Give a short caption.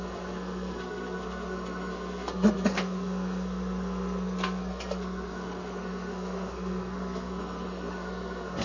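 Sewing machine running steadily while stitching down appliqué flowers, with a few sharp clicks and knocks.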